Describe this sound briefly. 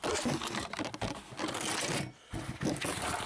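Handling noise: fast clattering and rubbing as gloved hands jostle the camera and pick up an infrared thermometer.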